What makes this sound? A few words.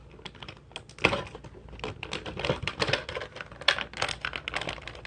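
plastic handling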